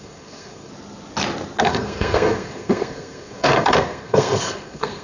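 A spatula knocking and scraping against a non-stick frying pan on a gas hob as a crepe is loosened for flipping. There are several sharp knocks, the loudest about two-thirds of the way in, with short scrapes between.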